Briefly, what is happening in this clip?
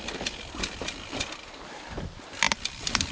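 Mountain bike rattling over a rough, rocky trail: tyres on stones and the chain and frame clattering.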